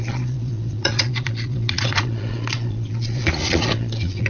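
Plastic Lego bricks clicking and tapping as they are handled and pressed onto a Lego plate: scattered light clicks, with a few louder ones about a second in and around three and a half seconds in.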